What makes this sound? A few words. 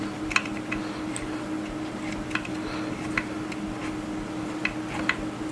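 Torx key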